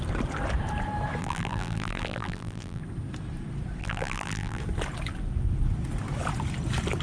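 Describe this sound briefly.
Wind buffeting the microphone in a steady low rumble.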